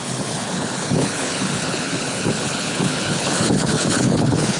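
Wind buffeting a phone microphone: a steady rushing hiss with irregular low rumbles from gusts hitting the mic.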